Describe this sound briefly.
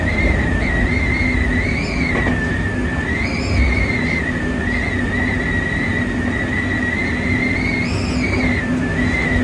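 Hankyu 5100 series electric train running at speed, heard from the front car: steady running noise with a constant low hum and a high tone that wavers up and down.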